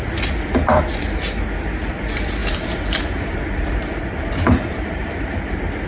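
Knife cutting a hot dog sausage on a cutting board: the blade knocks on the board twice, about half a second in and again about four seconds later, with a few faint clicks in between over a low steady hum.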